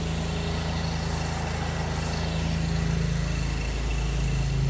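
Pressure washer's engine running steadily: a constant low hum with a haze of noise over it.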